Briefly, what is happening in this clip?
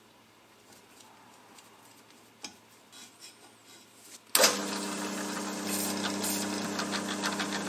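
Light clicks and taps of small metal parts being handled.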